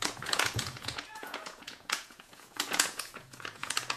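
A sharp knock as a metal measuring cup is set down, then scattered clicks, taps and crinkling from handling the kitchen utensils and the plastic bag of baking soda.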